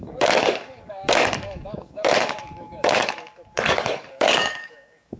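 Handgun fired seven times at a steady, deliberate pace of roughly one shot a second, each shot sharp and loud with a short echoing tail.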